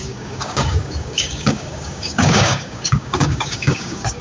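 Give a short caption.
Basketball bouncing on a hard outdoor court, irregular dull thumps from dribbling and play, a few of them louder.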